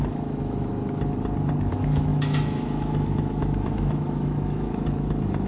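Yamaha quad (ATV) engine running steadily under load as it climbs a steep, stony track in four-wheel drive, with a short clatter of stones under the tyres about two seconds in.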